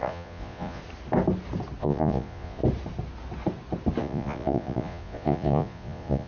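Plastic cat flap set in a cardboard box knocking and tapping irregularly against its frame as a cat pushes through it, loudest about one and a half to two and a half seconds in.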